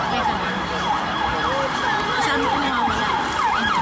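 An emergency vehicle's siren: a held tone that gives way to a fast rising-and-falling yelp, about three sweeps a second.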